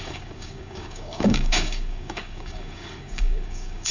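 Sealed cardboard trading-card boxes handled on a table, with a loud short knock about a third of the way in and softer handling noises after it. Near the end comes a sharp click as a folding pocket knife is opened.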